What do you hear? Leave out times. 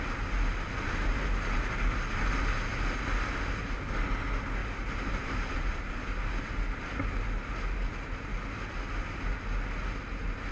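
Steady rush of wind buffeting a helmet camera's microphone on a motorcycle riding at road speed, over a low engine and road rumble.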